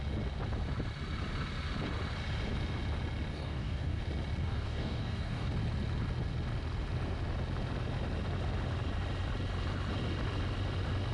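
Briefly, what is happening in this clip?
Motorcycle riding along at a steady cruise, its engine running under a steady low rumble of wind on the microphone.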